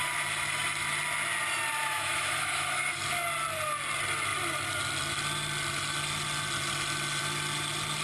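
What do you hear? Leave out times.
Pulling tractor's supercharged V8 engine with open zoomie exhaust pipes idling loudly and steadily.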